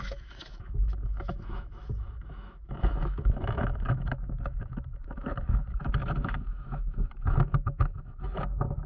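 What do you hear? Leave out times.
Handling noise from a camera rig being carried through grass and lowered into a river: rustling, knocks and bumps over a heavy low rumble, with water sounds.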